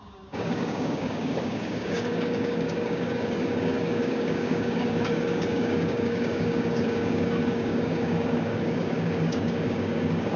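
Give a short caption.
Hydraulic press's pump unit starting suddenly and running steadily with a humming tone.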